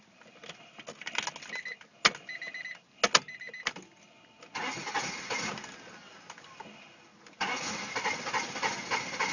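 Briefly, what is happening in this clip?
1995 Acura Integra's B20B engine being cranked by the starter several times, turning over with an even pulse but never catching: the car won't start. A few sharp clicks come first.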